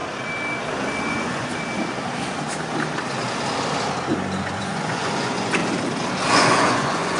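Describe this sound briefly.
Articulated lorry reversing: its high-pitched reversing alarm beeps steadily over the diesel engine, which swells in places as the lorry manoeuvres.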